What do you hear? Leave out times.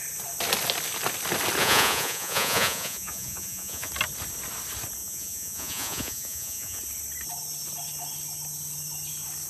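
Steady high-pitched chorus of forest insects.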